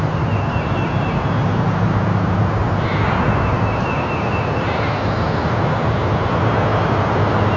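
Spring forest ambience: birds call several times, short calls that each start with a harsh stroke, over a steady hiss of the woods and a low, even rumble.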